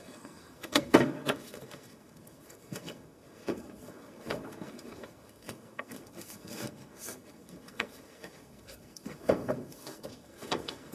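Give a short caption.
Plastic front bumper cover of a Honda Civic being lifted and worked into place on the car's front end: irregular knocks, clunks and rattles of plastic against the body, with a few louder thunks.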